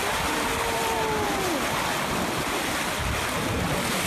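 Bow wave and water rushing along a sailboat's hull under sail, with wind buffeting the microphone. In the first couple of seconds a person's voice is heard in one long drawn-out exclamation that rises and then falls.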